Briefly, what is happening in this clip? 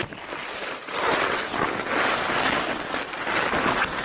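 The zip on the cover bag of an Iron Man 4x4 Delta Wing vehicle awning being pulled open, with several short, sharp rasps.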